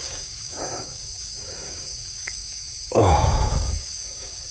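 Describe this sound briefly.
A gloved hand scrapes and brushes loose forest soil away from a plant's roots, giving soft rustling with a few louder scrapes.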